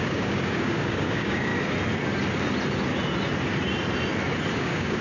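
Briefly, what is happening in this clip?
Steady, even hum of distant city traffic, with a few faint short high tones over it.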